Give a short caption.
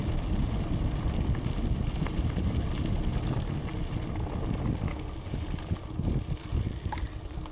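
Wind buffeting the camera microphone on a mountain bike riding fast along a dirt road, mixed with the rumble of the tyres on the dirt.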